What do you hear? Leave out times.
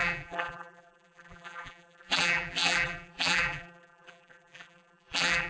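Airsoft gun shots: four sharp cracks in quick succession, a pause, three more.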